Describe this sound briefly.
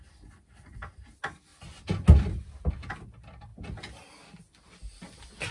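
Wooden bed slats and frame being worked by hand: scattered knocks, taps and rubbing of timber.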